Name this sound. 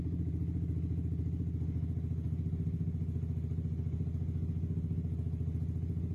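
motorcycle exhaust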